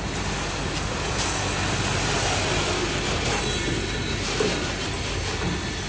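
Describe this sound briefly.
Freight train rolling past at close range: a steady rumble of steel wheels on the rails.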